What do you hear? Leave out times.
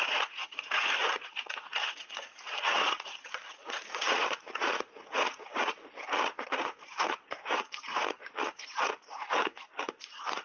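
Crunchy block ice, coated in matcha and milk powder, cracking under a big bite.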